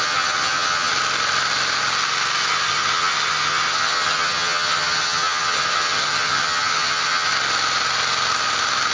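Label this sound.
belt sander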